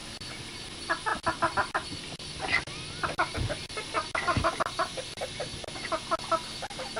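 Domestic turkey gobbling: several short bursts of rapid rattling pulses.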